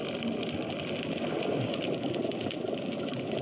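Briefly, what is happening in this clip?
Underwater ambience as picked up by a camera in its waterproof housing: a steady, dense rushing hiss with many scattered sharp clicks and crackles.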